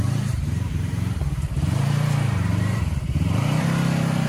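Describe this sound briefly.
Side-by-side UTV engine revving up and down over and over.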